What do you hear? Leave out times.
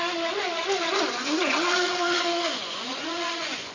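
Electric motor of a small RC racing boat whining, its pitch rising and falling again and again as the throttle is worked.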